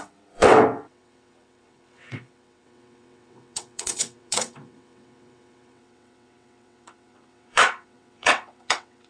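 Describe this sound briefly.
Small magnetic balls clicking sharply as they snap together and onto a build made of them: irregular single clicks and short quick runs, with a few brief pauses.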